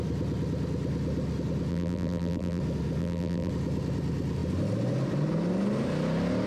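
Lexus 1UZ-FE VVT-i 4.0-litre V8 running loud with no exhaust fitted. It idles steadily, then is revved up about four and a half seconds in, its pitch climbing to the end.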